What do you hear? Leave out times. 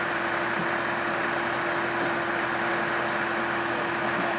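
Tractor engine running steadily to drive a tractor-mounted Tajfun forestry winch as it reels in its wire rope to skid logs uphill.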